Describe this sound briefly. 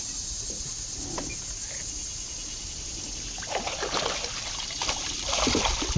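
A hooked fish splashing and thrashing at the water's surface beside a small boat as it is brought in and scooped into a landing net.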